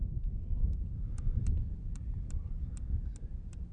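Crossbow scope's windage turret being turned by hand, giving a series of light detent clicks, about three a second, one click per adjustment step while the scope is sighted in.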